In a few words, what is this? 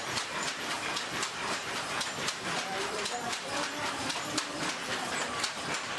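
hand loom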